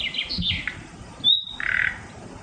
Dessau-Roßlau, Deutschland - Oberluch Roßlau, Natur, Vogelstimmen
temporäres Überflutungsgebiet der Elbaue bei Roßlau, ehemaliges militärisches Versuchsgelände, weite Wiesenflächen mit Gehölzbestand und Hecken, Vogelstimmen u.a. mit Kohlmeise